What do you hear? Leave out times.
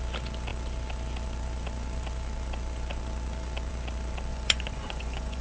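Small, irregular metallic clicks of steel tweezers against a pocket watch movement as they grip and work at the center wheel's post.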